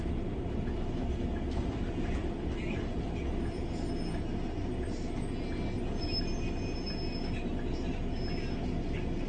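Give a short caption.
Inside a Scania OmniLink three-axle biodiesel bus on the move: the steady rumble of the engine and rolling noise in the passenger cabin.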